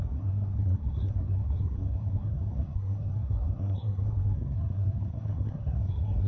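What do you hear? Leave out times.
A steady low rumble, with faint bird chirps over it: a couple singly.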